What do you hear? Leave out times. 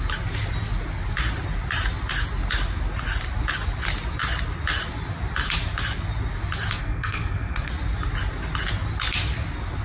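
Vegetable peeler scraping the skin off a potato.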